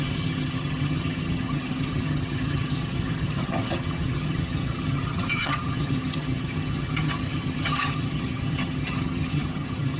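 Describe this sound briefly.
A steady low mechanical hum with occasional sharp clinks and knocks of a metal utensil in a frying pan.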